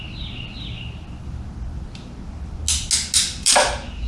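Locking ratchet crimper clicking four times in quick succession, about three seconds in, as its handles are squeezed to crimp a terminal onto a wire.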